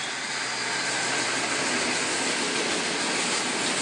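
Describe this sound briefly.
Shell-processing line machinery running, with motors and a stainless-steel perforated conveyor carrying top shells, making a loud, steady mechanical noise.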